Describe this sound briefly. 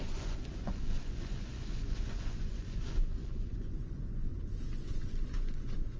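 Parked car's engine idling steadily, heard from inside the cabin with a door open.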